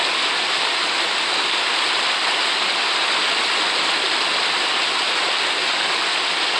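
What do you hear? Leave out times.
Flowing river water: a steady, even rush with no breaks or distinct events.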